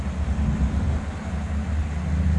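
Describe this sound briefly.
A steady low rumble with nothing higher-pitched over it.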